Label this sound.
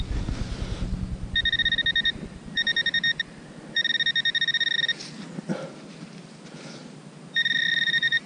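pinpointer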